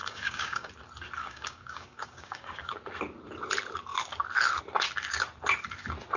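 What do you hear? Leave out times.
Close-up chewing of a mouthful of breaded fried chicken burger, with irregular crunches as the crispy coating is chewed.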